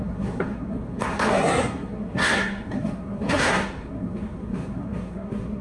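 Three short scraping rustles about a second apart as the side of a large cake pan is slid off a cheesecake, over a steady low hum.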